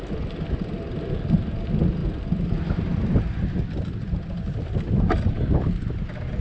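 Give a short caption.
Wind buffeting the camera microphone while riding along behind on a bicycle, a steady, uneven low rumble mixed with tyres rolling on asphalt.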